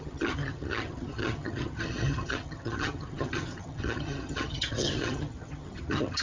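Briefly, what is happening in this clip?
Close-up eating sounds: chewing, with many short mouth clicks and the crunch of raw vegetables such as cucumber and onion.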